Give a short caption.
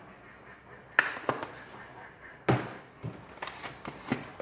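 Kitchen utensils and containers knocked and set down on a countertop: a scatter of short, sharp taps and knocks.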